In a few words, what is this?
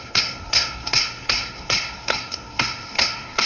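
knife batoning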